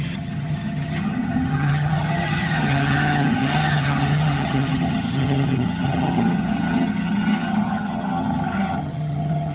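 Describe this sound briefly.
Off-road 4x4's engine revving up and down again and again, its pitch wavering constantly.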